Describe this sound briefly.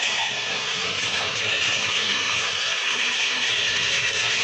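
Honda GX35 35 cc four-stroke single-cylinder engine on a brush cutter with a rotary tiller attachment, running at high speed while the tines churn the soil.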